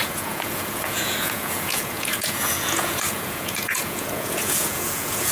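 Small scattered clicks and smacks from a drowsy Welsh corgi lying on an aluminium cooling plate, over a steady low hiss. The two loudest come about two and a half and three and a half seconds in.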